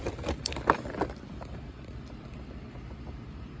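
Handling noise from a cardboard-and-plastic toy box being moved about close to the microphone: a few short clicks and knocks in the first second and a half, then only a low steady rumble.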